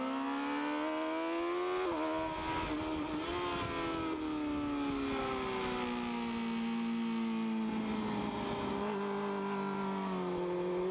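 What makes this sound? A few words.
motorcycle engine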